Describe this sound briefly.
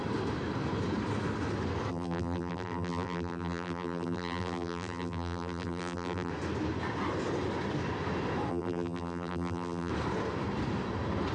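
Freight train tank cars and covered hoppers rolling past, steel wheels clacking over rail joints above a steady loud rumble.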